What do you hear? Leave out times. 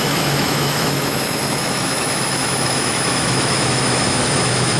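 Twin Scania 12-litre six-cylinder diesel engines of a high-speed prototype boat running steadily under power, their deep drone buried in a loud, even rush of noise.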